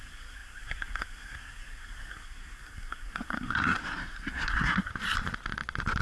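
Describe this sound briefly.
Footsteps crunching on packed snow in two stretches.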